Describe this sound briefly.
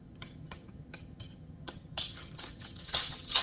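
Trading cards clicking as they are flipped through by hand.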